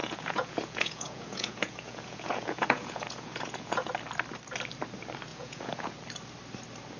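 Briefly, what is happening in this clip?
Close-miked chewing and wet mouth clicks of someone eating curry rice, with a wooden spoon scraping and knocking against the bowl.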